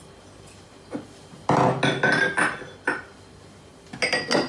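Glass bowls clinking and knocking as they are handled and set down on a kitchen counter: a run of knocks about one and a half seconds in and a shorter one near the end.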